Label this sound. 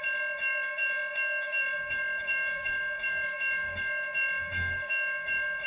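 crossing bell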